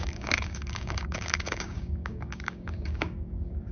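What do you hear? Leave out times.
Plastic packaging and a cardboard box being handled, with crinkling, tearing and scattered sharp clicks as the model's clear display case is slid out and unwrapped.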